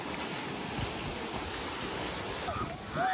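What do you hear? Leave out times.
Ocean surf washing in the shallows, with wind on the microphone.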